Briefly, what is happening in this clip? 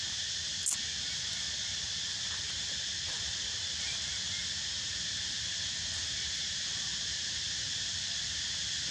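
Steady, high-pitched insect chorus going on without a break.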